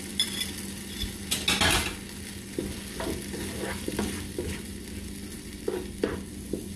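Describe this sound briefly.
Beaten eggs frying in a skillet of ham, tomato and onion, with a steady sizzle in the oil. A spatula clicks and scrapes against the pan as the eggs are stirred.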